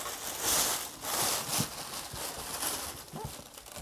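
Tissue paper rustling and crinkling in several bursts as it is pulled back and a cardboard box is lifted out of it.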